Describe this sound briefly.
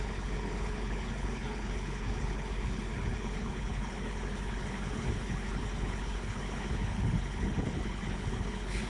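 Mobile crane's diesel engine running steadily as it hoists a load.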